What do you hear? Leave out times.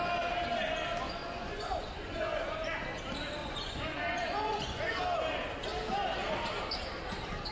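A basketball being dribbled on a hardwood gym floor amid the chatter and shouts of a gym crowd during live play.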